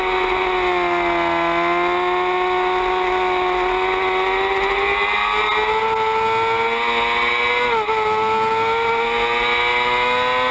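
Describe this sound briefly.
Suzuki GSX-R600 race bike's inline-four engine running hard on track.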